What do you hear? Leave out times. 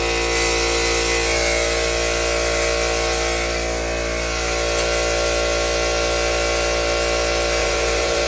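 Harbor Freight McGraw 8-gallon, 1.5 HP oil-free air compressor running steadily under load, its pump building tank pressure toward its 150 PSI cut-out.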